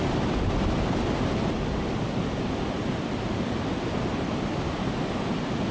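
Steady rush of white water tumbling over a river weir into the pool below.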